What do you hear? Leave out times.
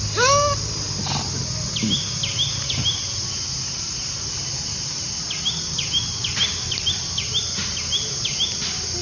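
Insect chorus: a steady high-pitched drone with runs of short repeated chirps.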